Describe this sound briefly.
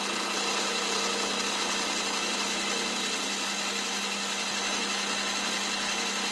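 Bench milling machine running steadily while a spiral end mill cuts a slot into a rusty steel wrench part.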